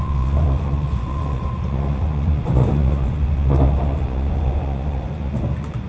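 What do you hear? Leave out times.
Tokaido Shinkansen train running, heard inside the passenger cabin as a steady low rumble that swells and eases.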